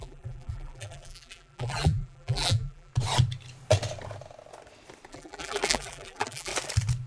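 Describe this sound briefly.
Hands opening and handling a sealed box of trading cards: wrapper tearing and crinkling, cardboard rubbing and scraping, with irregular sharp clicks and knocks.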